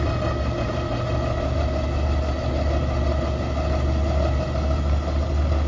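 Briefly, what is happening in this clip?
Steady motor hum, a low drone with a constant mid-pitched tone over it, as a dirt bike is drawn up onto a truck deck by its electric winch.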